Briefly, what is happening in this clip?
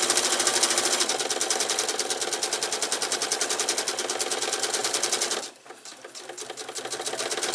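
Electric sewing machine stitching fabric.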